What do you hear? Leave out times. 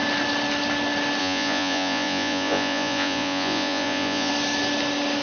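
Numatic Henry vacuum cleaner running steadily, a constant motor whine over suction hiss, as its wand sucks up small paper pieces from a carpet. A few faint clicks come through.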